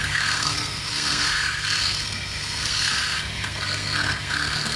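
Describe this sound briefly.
Wood lathe running with a steady low hum, while hand-held chisels cut and scrape a spinning wooden spindle.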